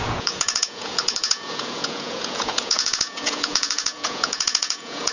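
Quick runs of light metallic clicks and taps from hand tools, a chisel, hammer and small wrench, working the bend-tab washer on a motorcycle's center clutch nut. There are about six bursts, each of rapid, evenly spaced clicks.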